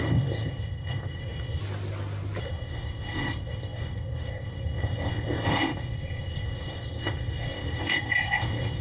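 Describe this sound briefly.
Metal tools clinking and knocking against brass compression fittings on copper pipe as a fitting is tightened up.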